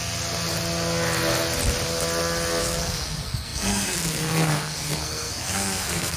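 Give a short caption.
EGO cordless electric string trimmer running at speed, a steady motor-and-line whine whose pitch dips briefly as it bites into grass, with occasional sharp ticks.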